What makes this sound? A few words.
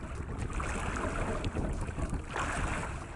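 waves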